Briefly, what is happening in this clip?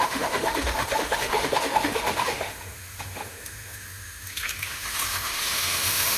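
Water running from a kitchen tap into a nearly empty jar of tomato sauce and sloshing in it, to thin the sauce.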